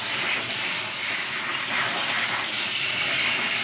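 Water from a handheld sink sprayer running steadily, spraying onto a puppy's wet coat and into a sink: an even hiss.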